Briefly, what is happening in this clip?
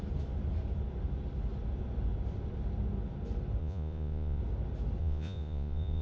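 Inside a city bus: the engine's steady low rumble fills the cabin, with light rattles and clicks from the bodywork.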